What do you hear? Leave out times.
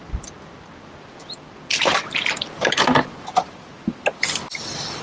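Handling noise at a wet landing net.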